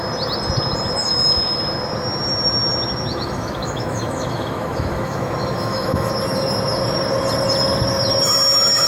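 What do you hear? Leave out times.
Two Class 66 diesel locomotives, with two-stroke EMD V12 engines, approach under power with a steady engine note.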